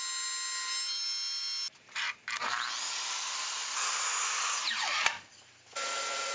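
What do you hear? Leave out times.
Benchtop thickness planer with a shop vacuum attached, running in several steady stretches of machine whine as rough-sawn red cedar boards are planed smooth.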